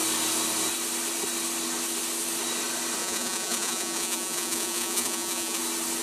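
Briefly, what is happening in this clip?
A sandblasting cabinet's blast gun hissing steadily as abrasive is blasted onto a pressed-steel toy truck part, stripping the old paint down to bare metal.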